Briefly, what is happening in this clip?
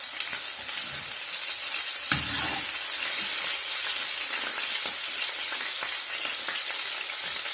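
Spice-seasoned meat sizzling steadily as it is sautéed in a pan on a gas stove.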